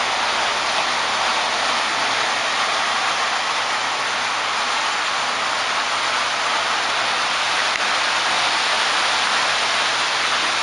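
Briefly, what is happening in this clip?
Several O-gauge electric model trains running at once on three-rail metal track: a steady, even whir of wheels and motors with no break.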